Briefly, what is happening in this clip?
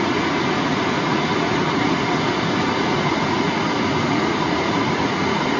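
Two gas blowtorches burning, a steady, even hiss that does not change.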